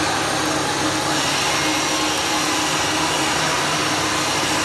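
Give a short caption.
Arc welding on steel: a steady hiss and crackle from the arc, over a constant machine whine from an angle grinder cutting or grinding steel nearby.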